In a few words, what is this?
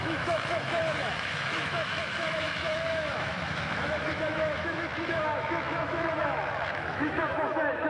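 motorcycle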